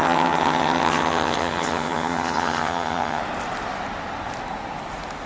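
A car driving past on wet asphalt, its tyre hiss fading away over several seconds.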